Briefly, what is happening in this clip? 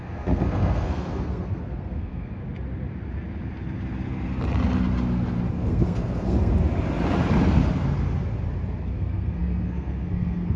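Street traffic: cars passing close by.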